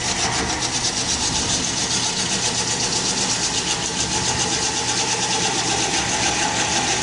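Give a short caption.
Home-built wood lathe running while a hand-held gouge cuts a spinning wooden blank: a loud, steady hiss of tool on wood over the motor's hum, with a rapid pulsing.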